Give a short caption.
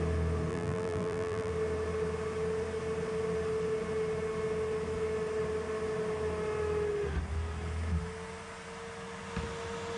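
Corded electric drill held in a bench drill-press stand, its motor running with a steady high whine while the bit is fed down into a piece of wood, with a low grinding rumble from the cut.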